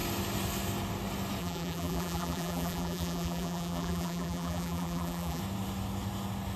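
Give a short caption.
Lexion 560 combine harvester running as it cuts soybeans, a loud, steady heavy machine drone.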